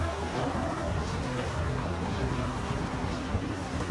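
Steady low drone of a passing bulk carrier's engine, over an even hiss of water and wind, with faint short high chirps scattered through it.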